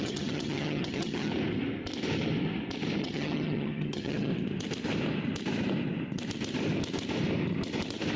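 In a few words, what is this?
fireworks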